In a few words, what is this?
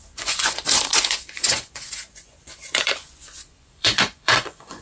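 ink blending tool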